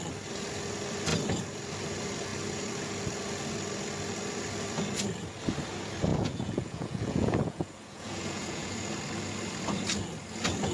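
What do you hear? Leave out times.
Hydraulic paper plate making machine running with a steady motor and pump hum.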